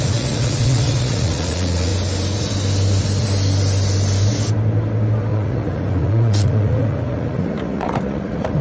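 Steady low mechanical hum under a hiss; the hum's pitch shifts a little now and then. A few light clicks come in the last few seconds.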